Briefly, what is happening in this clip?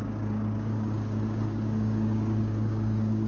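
Cub Cadet XT1 riding lawn mower engine running steadily at constant speed, a deep even hum with a few overtones that swell and fade gently.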